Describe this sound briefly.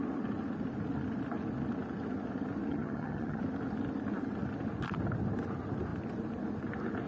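Steady outdoor background rumble.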